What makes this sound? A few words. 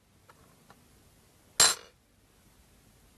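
spoon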